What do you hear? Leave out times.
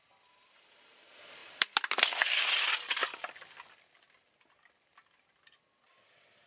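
A car tyre crushing a giant Chupa Chups lollipop, its plastic shell and candy cracking and crunching in two bursts of sharp cracks.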